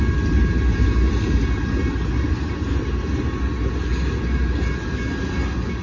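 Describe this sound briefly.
Freight train tank cars rolling past at a grade crossing: a steady low rumble of steel wheels on the rails.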